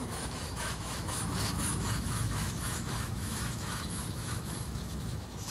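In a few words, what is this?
sidewalk chalk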